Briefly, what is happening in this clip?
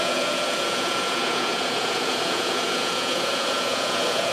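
Shaper Origin handheld CNC router spindle running steadily while its 8 mm long-reach bit cuts a pocket pass in open-grained oak.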